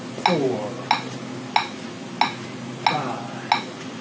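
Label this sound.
metronome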